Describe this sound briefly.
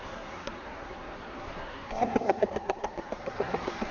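Wind rush and rolling noise of a bicycle ridden over paving stones.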